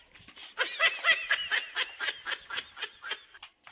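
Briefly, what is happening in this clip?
Children laughing: a long run of quick, high-pitched giggles.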